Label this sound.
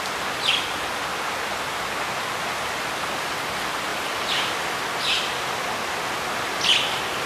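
bird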